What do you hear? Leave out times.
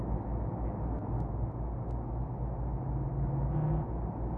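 Steady low drone of aircraft engines in flight, with scattered faint clicks of old film-soundtrack crackle.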